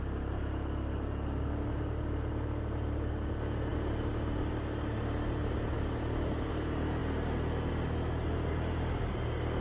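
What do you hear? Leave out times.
Motor scooter engine running steadily at cruising speed, with wind rushing over the microphone as the scooter rides along.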